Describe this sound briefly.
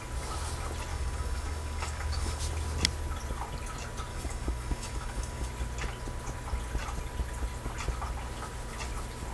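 Steady low electrical hum with a thin steady high tone above it, the background noise of the recording.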